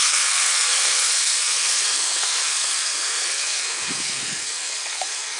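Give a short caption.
Canned silkworm pupa and their sauce poured into a very hot cast iron skillet, the liquid boiling off with a steady steamy hiss that slowly dies down.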